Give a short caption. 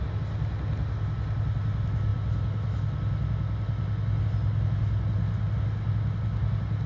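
Inside a Bombardier BTC-1B commuter rail coach running at speed: the steady low rumble of wheels on the rails, with a faint steady high hum.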